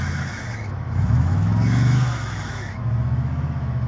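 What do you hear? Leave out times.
Engines of a recovery pickup and a stuck Chevrolet Suburban working under load as the Suburban is dragged out of a ditch on a tow strap.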